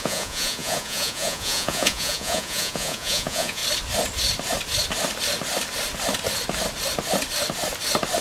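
Bow drill being worked fast: the wooden spindle grinds in the notch of the wooden hearth board with an even rasping squeak, about five strokes a second as the bow saws back and forth. The friction is grinding out hot wood dust to build an ember in the notch.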